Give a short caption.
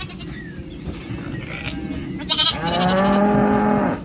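Zwartbles ewes and lambs bleating back and forth: deep, drawn-out ewe calls.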